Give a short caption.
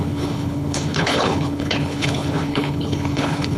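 Light clinks and knocks of hand tools and sockets being handled.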